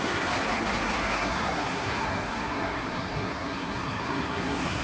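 City street traffic: cars running past in a steady wash of road noise, louder at first and easing off over the first couple of seconds.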